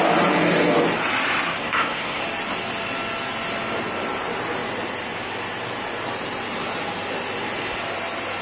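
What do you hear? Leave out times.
Samsung SC52U6 700-watt bagless cyclone canister vacuum cleaner running at full power: a steady high motor whine over rushing air as the nozzle works over floor tiles and a chenille bath mat.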